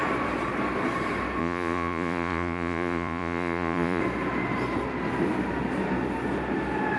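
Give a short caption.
Running noise inside a Berlin U-Bahn G1/E subway car travelling through the tunnel: a steady rumble with a whine on top.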